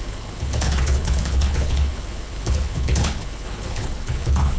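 Computer keyboard being typed on: a run of faint, irregular key clicks starting about half a second in, as a command is entered.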